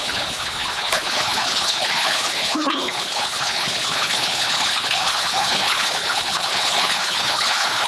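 Steady bubbling hiss of broth simmering in a wok with fish and bamboo shoots.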